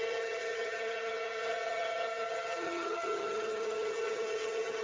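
Steam locomotive whistle from a double-headed Tweetsie Railroad steam train, sounding one long, loud blast made of several tones at once. About two and a half seconds in, its pitch dips briefly and climbs back, then the blast holds steady again.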